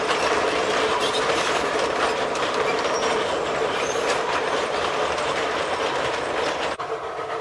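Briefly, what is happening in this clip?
Narrow-gauge (760 mm) steam locomotive hauling a short train, its exhaust and the wagons' wheels clattering over the rails in a continuous rumble.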